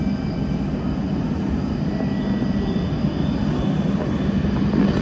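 Low rumble of an approaching E5 series Shinkansen train, still some way off, slowly growing louder.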